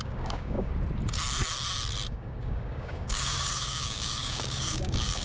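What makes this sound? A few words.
fishing reel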